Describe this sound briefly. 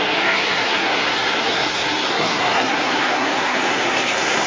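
Airbus A380-841's four Rolls-Royce Trent 970 turbofans on final approach to land.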